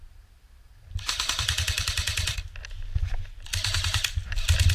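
Airsoft rifle firing full-auto in three bursts of rapid, evenly spaced clicks. The first burst starts about a second in and lasts about a second and a half, and two shorter bursts follow near the end.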